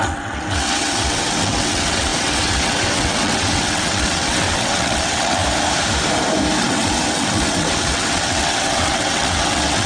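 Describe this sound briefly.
High-pressure washer running with a steady hum and low rapid pulsing.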